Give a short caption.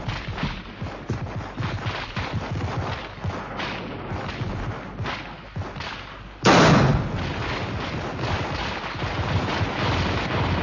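Heavy, continuous gunfire from many guns, shots crackling over one another.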